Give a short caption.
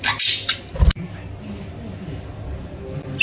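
Pet budgerigars chirping and chattering in short bursts, with sharp clicks scattered among the calls.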